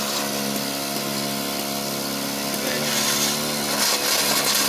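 Small fuel-powered engine of a homemade mini tracked excavator running steadily. About four seconds in, a rattling clatter joins in as the machine moves.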